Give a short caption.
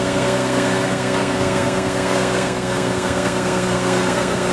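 Wakeboard tow boat's engine running under way at towing speed, a steady drone.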